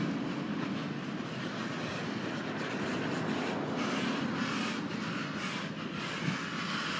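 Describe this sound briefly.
A garbage truck's engine running as it pulls away.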